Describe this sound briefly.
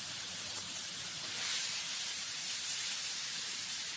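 Sliced beef sizzling in hot oil in a carbon-steel wok, a steady hiss, with the occasional scrape of a spatula as it is stir-fried.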